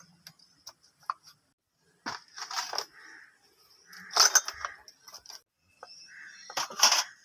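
Kitchenware being set down on a mud counter: steel cups and utensils in a tray and metal tins clink and rattle, with a few louder clatters, the loudest about halfway through and again near the end.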